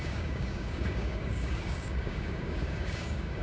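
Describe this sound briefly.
Steady low rumble of a large rail yard.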